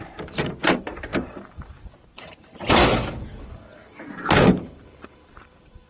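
Morris Minor's driver's door opened with a few light latch clicks, a muffled clunk from inside the car about two and a half seconds in, then the door slammed shut just before four and a half seconds in, the loudest sound.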